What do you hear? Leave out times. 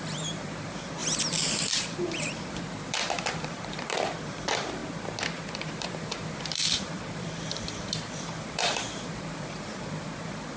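Plastic bead puzzle pieces being handled and set onto the pegboard of a Wisdom Beads IQ puzzle.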